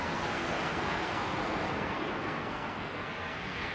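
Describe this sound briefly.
Boeing 737 MAX 8's CFM LEAP-1B turbofan engines running with a steady whine at low power.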